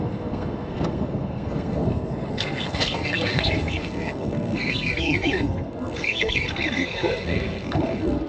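Wind and small waves slapping around a bass boat on open lake water, with a faint steady hum underneath. From about two and a half seconds in, bursts of high scratchy chirping come and go until shortly before the end.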